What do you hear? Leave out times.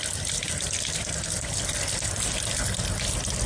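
Water running from an outdoor tap and splashing over hands and onto a wet concrete floor, with many small splashes and drips.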